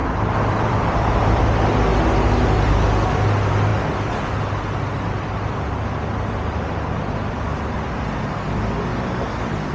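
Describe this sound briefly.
Road traffic on a wide multi-lane road.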